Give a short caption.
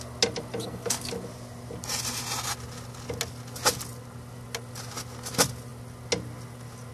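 Nile monitor lizard seizing and chewing a pinky mouse.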